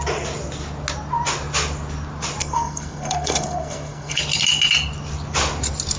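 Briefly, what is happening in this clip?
Sharp clicks and taps of KS Tools Ultimate steel combination pliers and copper wire being handled.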